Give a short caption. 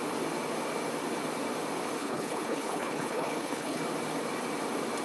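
Steady, even rushing background noise with no change in level.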